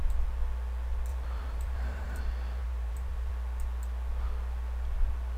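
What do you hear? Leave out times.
Scattered faint clicks of a computer mouse button as a brush tool is used to paint, over a steady low electrical hum.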